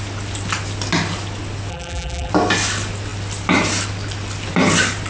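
Wooden spatula stirring a saucy stir-fry in a stainless steel AMC wok, with about six brief scrapes and knocks against the pan over a faint steady low hum.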